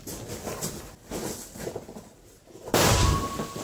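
A single shot from an AK-200 assault rifle in 5.45 mm, with its long barrel and standard flash hider, firing a 7N6 cartridge. The shot comes about three seconds in, loud and sudden, with a long echoing tail in which a thin ringing tone lingers.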